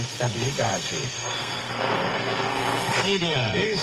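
Voices talking over a steady low drone.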